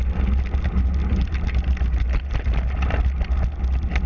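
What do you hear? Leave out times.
Mountain bike rolling fast down a dirt trail: a steady low rumble of wind buffeting the microphone and knobby tyres on packed dirt, with frequent small clicks and rattles from the bike over the rough ground.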